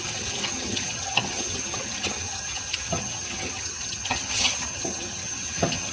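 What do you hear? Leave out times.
Wooden spatula stirring a thick curry in a metal pan over a gas flame, with a faint sizzle and scattered light knocks and scrapes of the spatula against the pan.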